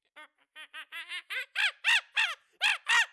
Sound effects > Animals
monkey angry
angry, scream, animal, monkey, ape